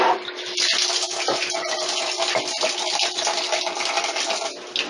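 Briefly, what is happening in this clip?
Tap water running into a glass bottle at a basin, in two spells, with the filling note rising as the bottle fills.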